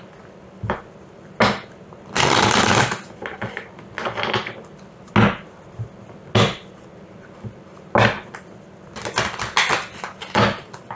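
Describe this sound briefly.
A deck of tarot cards being handled and shuffled: irregular sharp taps and slaps of the cards.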